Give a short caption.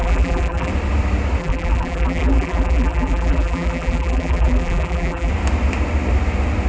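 A pot of sinigang broth boiling on a gas burner: a steady low rumble and hiss, with a few light clicks of a metal ladle against the pot.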